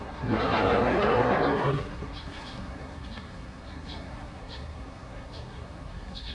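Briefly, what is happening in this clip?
Street ambience with small birds chirping in short, repeated high notes over a low background hum.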